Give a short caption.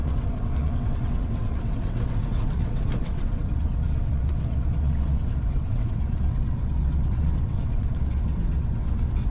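Heavy truck's diesel engine running steadily as the truck drives on a dirt road, heard from inside the cab.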